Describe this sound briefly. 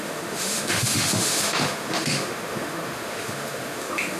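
A cat getting up off a shaggy rug and padding away across the rug and a wooden floor.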